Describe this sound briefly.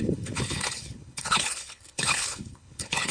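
Small metal hand rake scraping and clinking through wet gravel and shell grit in a run of irregular strokes, raking for clams.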